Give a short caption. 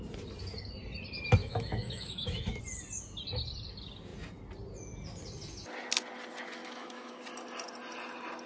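Birds chirping in the background, with a few sharp knocks from metal parts being handled.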